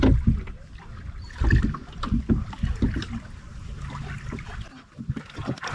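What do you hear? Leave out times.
Small waves lapping and slapping against a beached speedboat's hull, with irregular knocks and bumps, picked up by a camera mounted on the boat. A low wind rumble on the microphone runs under it.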